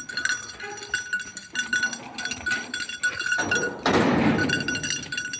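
Cowbell on a bucking jaripeo bull clanking and ringing irregularly as the bull jumps. A loud burst of noise comes about three and a half seconds in.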